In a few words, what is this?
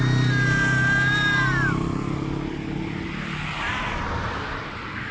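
cat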